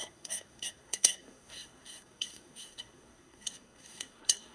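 Wildey Survivor pistol's gas regulator being threaded down onto the barrel by hand: a series of irregular sharp metallic clicks and clinks, a couple a second, sparser after the first second and a half, with two louder clicks about a second in and near the end.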